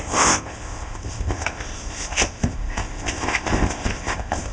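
Cardboard box flaps being opened and handled, with a short rustle near the start and scattered light taps and scrapes.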